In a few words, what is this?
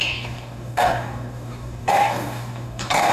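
squeeze bottle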